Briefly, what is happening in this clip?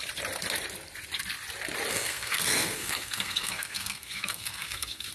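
Hands groping through wet mud and grass.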